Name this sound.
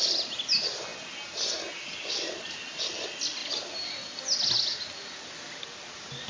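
milking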